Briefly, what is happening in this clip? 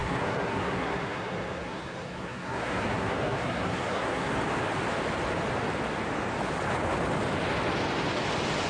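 Sea surf breaking over boulders and washing onto a rocky, pebbly shore.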